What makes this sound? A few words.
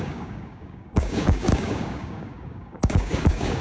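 fireworks cake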